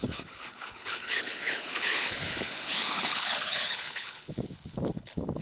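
Traxxas E-Maxx electric RC monster truck driving onto a woodchip pile, its spinning tyres digging in and throwing up chips as a loud hiss through the middle. A run of low thumps follows near the end.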